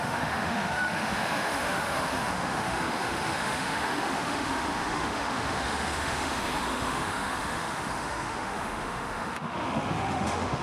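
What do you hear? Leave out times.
Trams passing on a city street: a steady rumble of wheels on rails and road traffic, with a faint motor whine gliding slowly in pitch.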